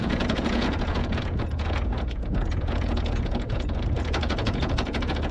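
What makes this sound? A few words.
anchor windlass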